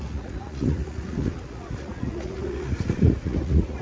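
Wind buffeting a handheld camera's microphone, an uneven low rumble that comes and goes in gusts, with faint voices in the background.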